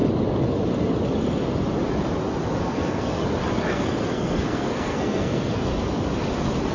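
Breaking surf and foamy wash swirling in the shallows, with wind buffeting the microphone: a steady rushing noise.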